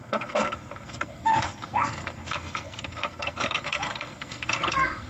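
Irregular light clicks and clinks of an engine's valve cover and its bolts being handled and fitted onto the cylinder head.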